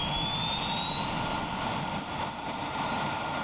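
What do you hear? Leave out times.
Airbus EC135's Turboméca Arrius turboshaft engine starting up.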